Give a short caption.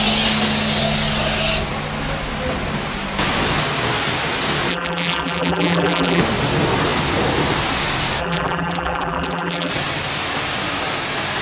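Steady rushing hiss of pressure-washing equipment with a low motor hum, while a long-handled brush scrubs foam over the metal walls of a livestock truck's trailer.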